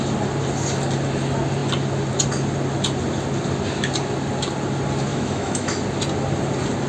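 Eating rice and curry by hand: scattered small wet clicks and smacks from chewing and from fingers working the rice on the plate, irregular at about one or two a second, over a steady low hum.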